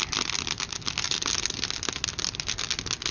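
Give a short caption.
Wood campfire crackling and popping: a dense, irregular run of sharp snaps over a steady hiss.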